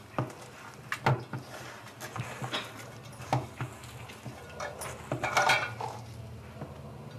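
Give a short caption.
Hands mixing a stiff onion-and-gram-flour pakoda mixture in a stainless steel bowl: irregular clinks, knocks and scrapes against the steel, over a steady low hum.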